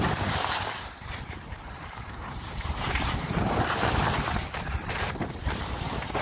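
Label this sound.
wind noise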